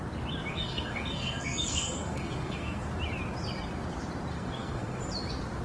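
Small birds chirping in short, repeated high calls over a steady background hiss of outdoor ambience, like morning birdsong heard through a window.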